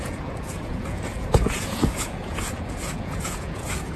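Workers shuffling and handling gear while fitting a wire grip to overhead trolley wire: rustling and faint clicks over a low steady rumble, with two dull thumps about a second and a half and two seconds in.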